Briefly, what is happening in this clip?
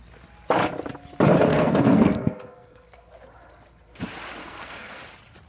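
Raw chicken wings and sweet potatoes tipped from woven baskets into large aluminium basins.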